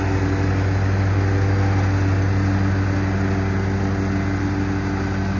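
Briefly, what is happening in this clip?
Hustler Hyperdrive zero-turn mower's V-twin engine running at speed as its deck cuts through tall grass and brush, a steady hum whose pitch wavers slightly under load.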